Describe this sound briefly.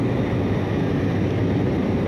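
Steady low rumble of an airliner's cabin in flight: engine and airflow noise heard from inside the passenger cabin.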